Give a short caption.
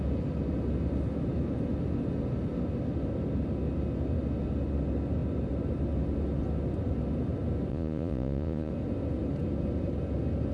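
Airbus A320-214's CFM56 turbofan engines and rushing air heard from inside the cabin during the climb after takeoff: a loud, steady rumble with a constant whine on top.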